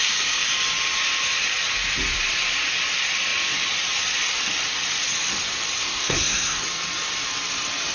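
Model railway train running on its track: a steady hiss with a faint hum, and one knock about six seconds in.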